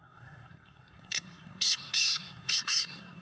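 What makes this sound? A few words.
francolin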